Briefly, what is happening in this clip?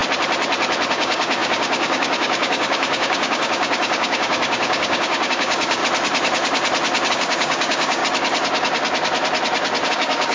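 Air jet loom running while weaving denim: a fast, steady mechanical clatter of picks beating up in quick succession, with a hiss of air over it.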